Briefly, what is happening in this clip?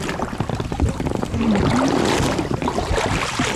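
A small boat being worked along a river by hand: irregular paddle or oar splashes in the water, with scattered knocks and scrapes against the boat. The louder stretches of splashing come in three spells.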